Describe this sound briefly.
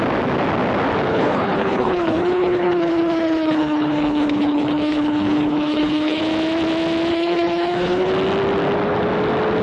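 A Honda CBR600RR's inline-four engine is held at high revs under racing load. Its pitch climbs and falls slowly several times.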